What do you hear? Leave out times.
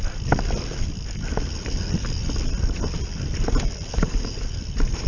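2017 Canyon Strive enduro mountain bike ridden fast down a dirt forest trail: a constant low rumble of tyres over the ground, with many sharp rattles and knocks from the chain and frame.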